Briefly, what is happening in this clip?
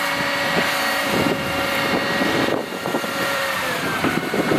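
A 2001 GMC C7500 digger derrick truck running its hydraulics.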